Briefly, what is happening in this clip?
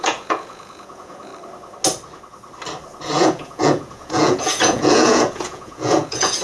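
Keyway broach being pressed through the bore of a Tufnol fibre gear.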